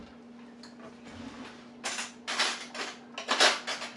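Kitchen utensils and dishes clattering and rattling in a quick run of knocks that starts about two seconds in, over a steady low hum.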